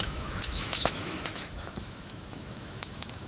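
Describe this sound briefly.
Dry crackling and rustling of dried leaves and herbs being handled.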